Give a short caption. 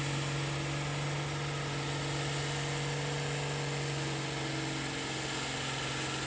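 Oliver farm tractor engine running under heavy load as it drags a weight-transfer pulling sled: a loud, low, steady drone that holds its pitch throughout.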